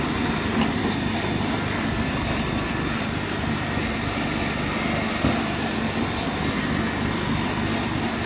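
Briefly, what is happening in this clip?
An electric motor driving a generator, running steadily with no change in speed.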